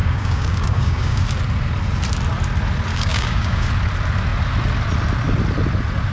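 John Deere 3650's 5.9-litre six-cylinder diesel engine idling with a steady low rumble.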